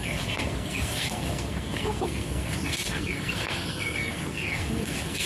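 Free-range hens calling faintly while foraging, in short high chirping calls, with a few sharp clicks.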